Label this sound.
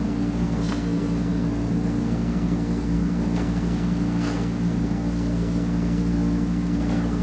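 outboard motor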